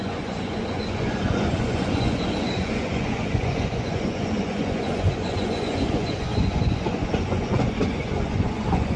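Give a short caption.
Rhaetian Railway narrow-gauge train running on its rails, a steady rumble and rush of wheels and carriage.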